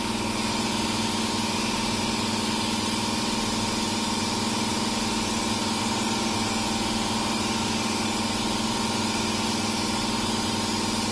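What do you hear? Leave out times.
CNC vertical mill (a 1995 Haas VF-3) with its spindle running as an end mill cuts into a metal block. The machining sound is steady and unbroken, a constant hum with a high whine and a hiss over the top.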